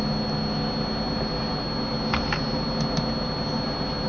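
Five sharp computer keyboard and mouse clicks: one at the start, then two quick pairs about two and three seconds in. Under them runs a steady low electrical hum with a thin high whine.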